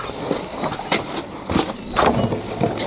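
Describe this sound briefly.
Footsteps and handling noise as a person moves across a wooden dovecote loft: irregular light knocks and rustles.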